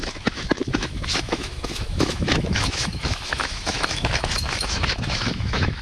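Rapid, irregular slaps of hands on work trousers, mixed with fabric rubbing close against a body-worn camera: the wearer is frantically swatting ants off his legs after kneeling in an ant bed.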